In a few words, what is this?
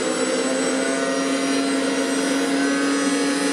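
jet turbine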